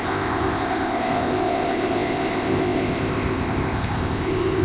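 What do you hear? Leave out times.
John Deere S660 combine's diesel engine running steadily, a continuous drone with a humming tone.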